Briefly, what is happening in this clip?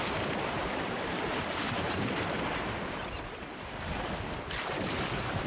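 Surf washing onto a beach, swelling and easing, with wind buffeting the microphone.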